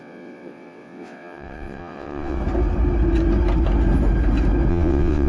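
Vossloh DE18 diesel-electric locomotive passing close by. Its engine drone grows louder from about one and a half seconds in, with a steady hum and a few sharp clicks as it goes past.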